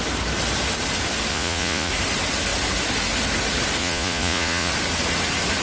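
Water spilling over the edges of a granite plaza fountain into its shallow stepped basins: a steady splashing hiss that does not change.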